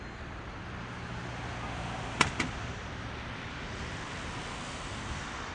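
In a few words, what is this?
jet airliner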